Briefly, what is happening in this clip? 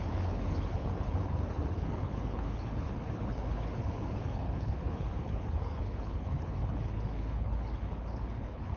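Steady low rumble of outdoor street ambience in a small town square.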